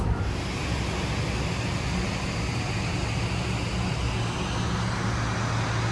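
Steady low drone of a car ferry's engines under an even rushing noise.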